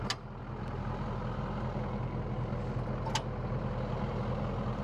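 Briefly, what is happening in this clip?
Duramax 6.6-litre V8 turbodiesel truck engine idling steadily.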